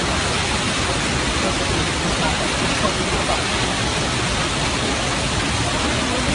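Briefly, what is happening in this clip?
Stream water rushing steadily, an even noise with no breaks or rhythm.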